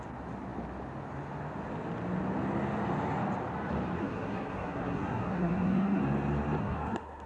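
A motor vehicle driving past close by on the street: engine note and tyre noise swell over a few seconds, then cut off abruptly about six and a half seconds in.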